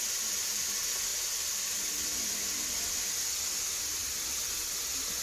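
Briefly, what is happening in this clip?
A steady, even hiss, strongest in the high range, at a constant level.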